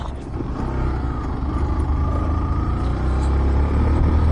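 Steady low rumble of a vehicle's engine and tyres on a rough gravel road, heard from inside the cabin, growing a little louder toward the end. There is one brief knock about four seconds in.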